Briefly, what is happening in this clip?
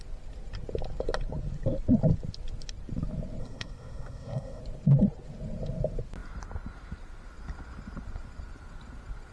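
Muffled underwater sound through a submerged camera.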